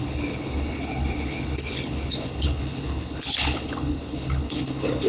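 Close-up eating sounds: a few short, sharp wet clicks and smacks as small dark berries are bitten and pulled off a leafy sprig, the loudest a quick pair about three and a half seconds in, over a faint low hum.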